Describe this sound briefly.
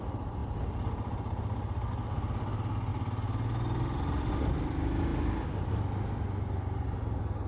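Royal Enfield Scram 411's single-cylinder engine running steadily under way, heard from the saddle.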